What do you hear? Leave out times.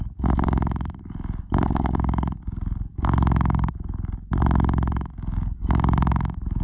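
Domestic cat purring steadily.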